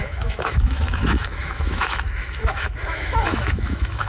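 Footsteps on a gravel and rock trail, a scatter of small irregular scuffs and taps, over a low rumble of wind on the microphone.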